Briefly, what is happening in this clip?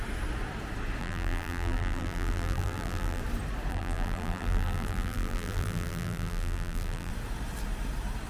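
City street traffic noise: a steady low rumble of passing cars.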